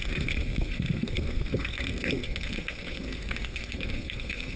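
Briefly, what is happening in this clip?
Underwater sound heard through a GoPro's waterproof housing during a breath-hold dive: a muffled water background with irregular low thumps and scattered sharp clicks.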